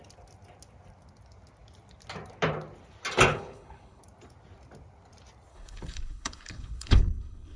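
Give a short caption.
A person moving about and settling into a truck-bed camper: a string of knocks and thumps.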